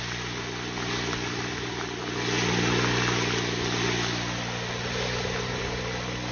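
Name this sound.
rice transplanter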